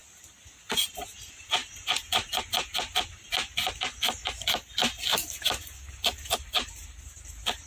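Kitchen knife slicing an onion on a wooden cutting board: the blade knocks sharply on the board in a quick, slightly uneven run of about four strokes a second. The knocks start about half a second in and thin out near the end.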